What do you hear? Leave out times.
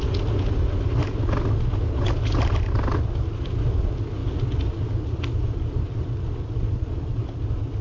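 Wind rumbling on the microphone of a camera riding on a moving bicycle, with road noise and scattered short clicks and ticks.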